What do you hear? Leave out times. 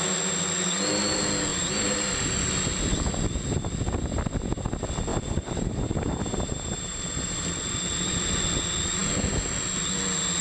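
Multirotor drone's brushless electric motors and propellers whirring steadily, heard from the airframe itself, with a high steady whine above.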